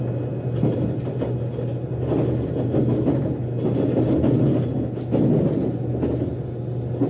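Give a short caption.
Cabin running noise of a JR Shikoku 8000 series electric limited express on its final approach into the terminal: a steady low rumble of wheels on rail.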